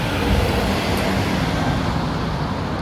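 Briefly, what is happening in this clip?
Street traffic.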